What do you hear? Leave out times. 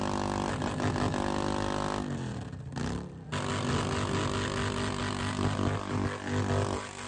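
Motorcycle burnout: the engine revving hard with the rear tyre spinning against the ground.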